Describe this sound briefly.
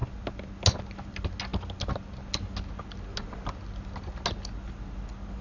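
Computer keyboard typing.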